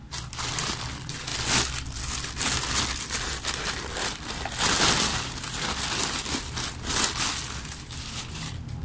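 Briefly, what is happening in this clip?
Thin plastic shopping bag crinkling and rustling as hands dig into it and pull out a shrink-wrapped book. After a few light crackles.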